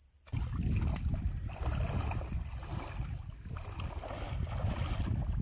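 Wind buffeting the microphone over water sloshing and lapping around a person wading waist-deep, cutting in suddenly about half a second in after near silence.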